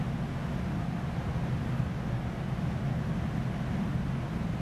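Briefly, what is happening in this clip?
Steady, loud roar of a glassblowing hot shop: the furnaces' burners and the large fans running without a break.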